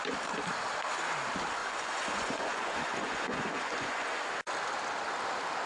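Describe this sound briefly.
Rushing whitewater heard from a kayak running rapids in a narrow rock gorge.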